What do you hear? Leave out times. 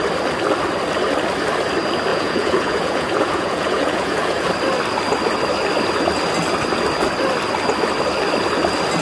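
Shallow rocky stream running and trickling over stones in a steady, unbroken rush, with a thin, steady high whine above it.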